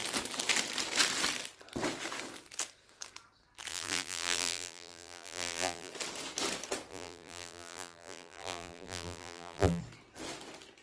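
Plastic packaging crinkling and rustling as hands rummage through plastic-wrapped craft supplies packed in a cardboard box, in uneven handfuls, with one dull thump about nine and a half seconds in.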